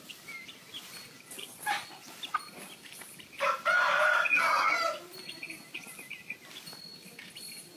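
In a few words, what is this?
rooster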